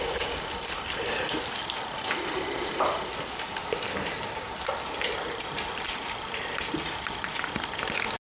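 Miniature schnauzer puppies eating soft food together from a stainless steel pan: a busy patter of small wet lapping and smacking sounds and light clicks against the metal. It cuts off suddenly near the end.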